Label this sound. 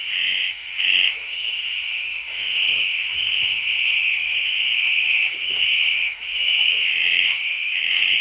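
frogs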